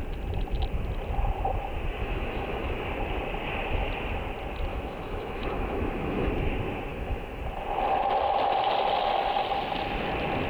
Covehithe, UK - Waves and small pebbles washing a tree trunk on the beach contact mic
Waves and small pebbles washing along a tree trunk half in the sea recorded with a contact mic. It is the same recording as in the mix above but heard on its own.
England, United Kingdom